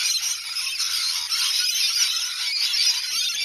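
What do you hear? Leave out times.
A large flock of rainbow lorikeets chattering and screeching together in a dense, continuous high-pitched din.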